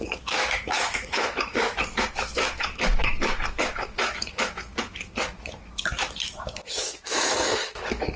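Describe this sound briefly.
Close-miked mukbang eating: constant rapid chewing and biting of instant ramen noodles and a spicy seasoned green-vegetable side dish.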